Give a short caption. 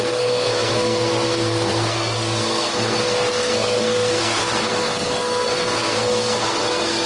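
A Bissell vacuum cleaner running steadily over carpet, its motor holding one steady tone, with scattered crunchy crackles of grit and debris being sucked up.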